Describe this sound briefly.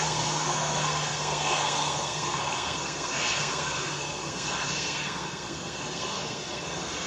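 Airbus A320-214's CFM56 turbofan engines running as the airliner rolls along the runway.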